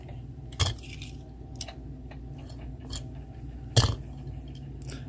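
A few light clicks and taps of small die-cast toy cars being handled and set on a display stand, the loudest about three and a half seconds in, over a low steady hum.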